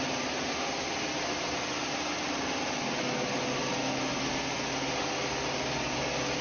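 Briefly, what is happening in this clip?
Steady machinery noise: an even, loud hiss with a constant low hum running underneath, unchanging throughout.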